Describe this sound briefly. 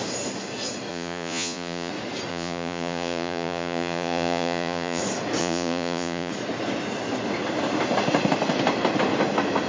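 Intermodal freight train's cars rolling past at speed.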